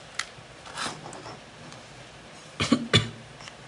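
Small scattered clicks and knocks of hand tools and metal parts against a plastic spinning fishing reel as it is taken apart. Two sharper knocks come close together about three seconds in.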